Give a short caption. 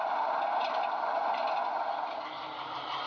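Model diesel locomotive sound through a small onboard speaker: a steady diesel engine running note.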